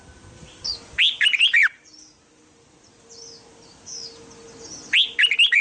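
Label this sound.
bulbul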